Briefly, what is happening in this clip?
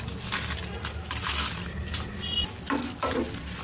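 Dried red chillies sizzling as they drop into hot oil in a frying pan.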